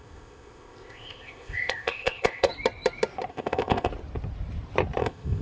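A bird chirping outside, with quick runs of short, sharp repeated notes, several a second.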